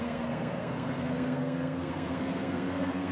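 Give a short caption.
Engines of several skid plate race cars running on the track, their pitch rising and falling as the drivers rev and lift, over a steady haze of track noise.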